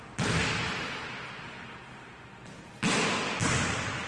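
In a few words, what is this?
basketball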